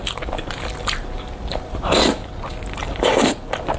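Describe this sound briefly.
Close-miked eating of spicy instant fire noodles: wet chewing and lip smacks throughout, with two loud noodle slurps.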